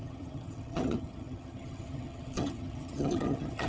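Kitchen sounds by the stove: a steady low hum with four short knocks and clinks of kitchenware, one about a second in and three close together in the last second and a half.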